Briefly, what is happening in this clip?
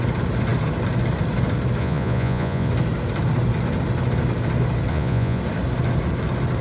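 New Holland Clayson S1540 combine harvester running steadily while cutting and threshing winter barley.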